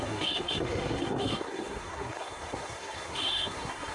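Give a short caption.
A motorcycle runs and moves off amid crowd voices. Short horn toots sound in several groups.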